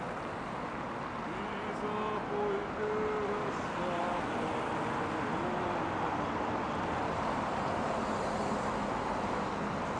Невский пр., Санкт-Петербург, Россия - Nevsky Prospect
Nevsky Prospect, December 20, recorder - zoom f4, by M.Podnebesnova